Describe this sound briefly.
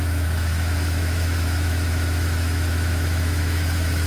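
Honda CBX air-cooled inline-six engine started from cold through its six-pipe exhaust.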